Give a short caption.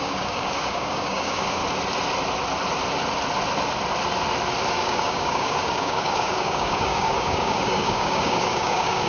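Vintage tractor towing a trailed combine harvester through standing wheat: the tractor engine and the combine's machinery run steadily together, growing gradually louder as the machine comes close.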